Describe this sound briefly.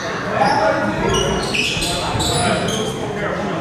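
Indoor basketball game sound in a large gymnasium: players' and spectators' voices mixed with a basketball bouncing on the hardwood court.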